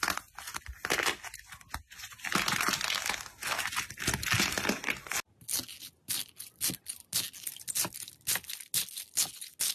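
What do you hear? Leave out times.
Crackling and crunching of the dried crust on purple clay slime breaking up under pressing fingers.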